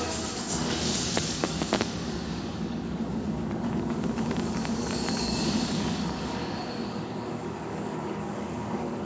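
Fireworks display firing: a continuous dense rumble of launches and bursts with crackling stars, several sharp bangs in the first two seconds. It cuts off abruptly at the end.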